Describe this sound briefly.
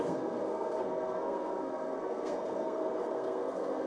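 Electric motor of a roll-up projection screen running as the screen retracts.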